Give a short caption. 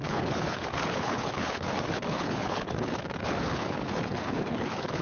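Hurricane Sandy's storm winds buffeting the microphone in loud, steady gusts, with storm waves breaking on the lake underneath.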